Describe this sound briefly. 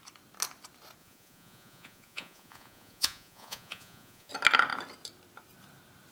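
Small hand carving chisel and blade paring and scraping a tagua nut (vegetable ivory).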